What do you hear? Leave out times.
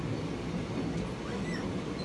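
Train running on track, heard from on board: a steady rumble of wheels on rails.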